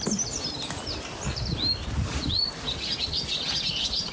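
Small birds chirping and twittering busily, many short high calls with a few downward-sliding notes.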